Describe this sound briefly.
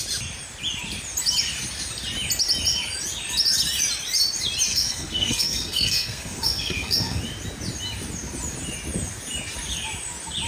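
Many short bird chirps and calls, quickly repeated all through, over a steady low outdoor rumble.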